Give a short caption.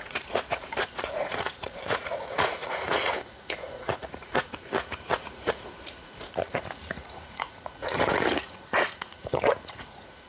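Close-miked eating sounds of naengmyeon (Korean cold noodles) with crunchy kimchi.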